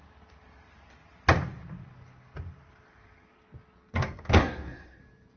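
Microwave oven door being worked: a sharp clunk about one and a half seconds in, a lighter knock a second later, then two loud clunks in quick succession near the end.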